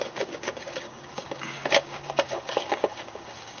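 Pocket knife cutting around a plastic motor-oil jug: irregular small clicks and crackles as the plastic gives way under the blade.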